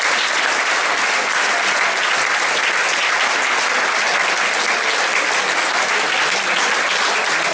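Audience applauding steadily in a hall.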